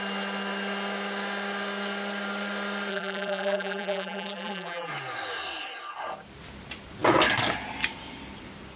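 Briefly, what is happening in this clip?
Benchtop drill press motor running steadily with a file rubbing on a model-train axle spinning in its chuck, turning it down into a thin pin.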